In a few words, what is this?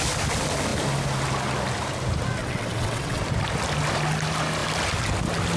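ocean waves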